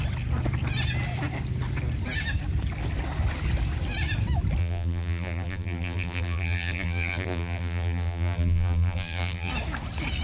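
Geese honking repeatedly, short calls every second or two, over a steady low rumble, with a louder low thump about nine seconds in.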